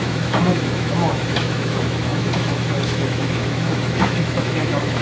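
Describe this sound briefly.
Steady low hum of a plate-cleaning machine running, its one-horsepower motor turning a rotating brush, with a few light clicks and taps as an aluminium lithographic plate is set onto the machine's metal skis.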